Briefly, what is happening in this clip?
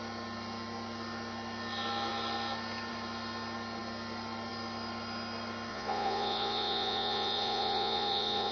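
Benchtop mini metal lathe running with a steady motor whine and hum, with a few brief scraping noises.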